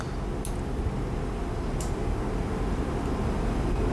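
Steady low background rumble that slowly grows louder, with a couple of faint clicks.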